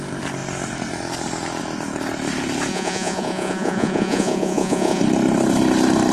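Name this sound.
model airplane engine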